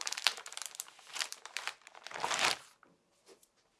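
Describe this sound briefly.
Clear plastic zip-lock freezer bags crinkling in a series of bursts as chocolate cookies are packed into them and the bags are handled. First come a few light taps and knocks of cookies being picked up from a wooden board.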